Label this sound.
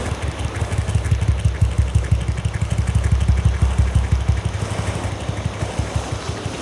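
engine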